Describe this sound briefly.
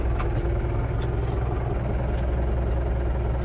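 UTB Universal 650 tractor's diesel engine running steadily, heard from inside the cab, with a few sharp clicks.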